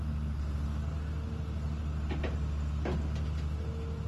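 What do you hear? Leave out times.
XCMG XE215C crawler excavator's diesel engine running steadily under light load, with a faint whine that comes and goes and a few sharp metallic knocks.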